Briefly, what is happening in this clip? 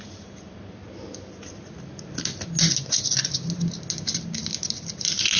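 Plastic candy wrappers crinkling and tearing in irregular bursts as sweets are handled and unwrapped.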